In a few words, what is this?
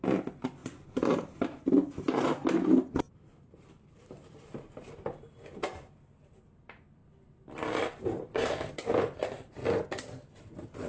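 plastic bottle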